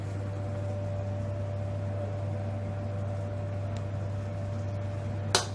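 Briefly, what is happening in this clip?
A ladle stirring vegetables in a wok.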